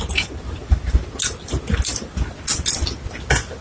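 Close-miked eating of a pulled pork sandwich: a string of short, sharp wet mouth clicks and smacks, about half a dozen, spread through a quiet background.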